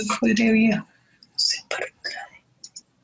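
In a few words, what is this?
speech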